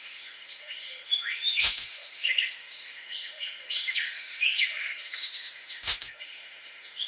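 Small birds chirping and twittering continuously in a rural ambience, with two sharp knocks about two and six seconds in.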